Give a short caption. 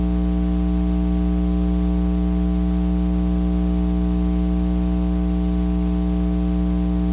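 Steady electrical mains hum with faint hiss, and no room sound or voices.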